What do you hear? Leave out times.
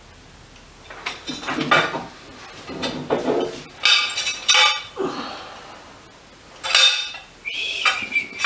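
Metal parts of a hydraulic strut spring compressor being handled and set down on a workbench during assembly: scattered sharp metallic clinks, several ringing briefly, among softer knocks and handling noises.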